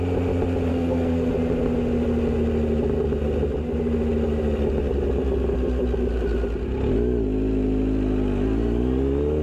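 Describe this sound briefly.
Kawasaki Z900RS inline-four running through a Misty Kintaro short aftermarket exhaust under way, its note rising and falling with the throttle.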